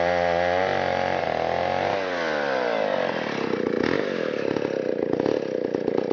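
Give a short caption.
Stihl 090 two-stroke chainsaw running at full throttle through a long cut in a big log, its note steady with slight wavering under load.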